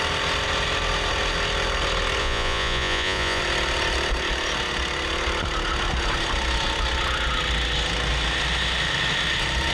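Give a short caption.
Honda 270cc single-cylinder four-stroke kart engine running hard on track, its note dipping and climbing again with the corners, heard from on board with a strong low rumble. A few sharp knocks stand out along the way.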